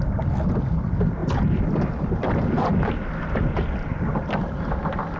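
Wind buffeting the microphone over the steady low rumble of a fishing boat at sea, with scattered sharp clicks and knocks, the loudest about halfway through.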